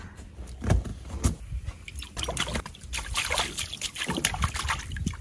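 Shallow water in an inflatable paddling pool splashing and sloshing as a toddler steps in and slaps the surface with his hand, in irregular short splashes. Two dull thumps sound about half a second in and again half a second later.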